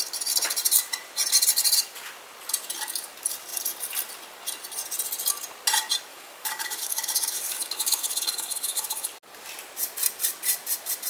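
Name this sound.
scrubbing brush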